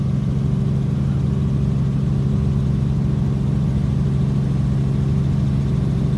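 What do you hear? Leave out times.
Helicopter in flight: a loud, steady drone of rotor and engine that holds one pitch throughout.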